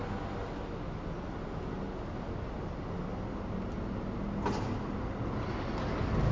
WLD, Bologna, Italy, traffic, noise, street